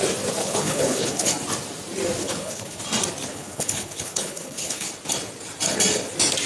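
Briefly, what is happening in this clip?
Kitchen clatter: metal utensils and dishes clinking and knocking irregularly against steel worktops and plates.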